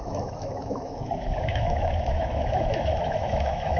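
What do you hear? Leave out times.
Water gurgling and rushing around a diver's camera, a steady noisy wash with a rumbling low end, broken by several sudden cuts.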